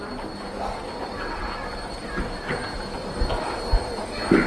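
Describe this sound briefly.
Pedestrian-street ambience: footsteps and scattered voices over a steady high-pitched whine.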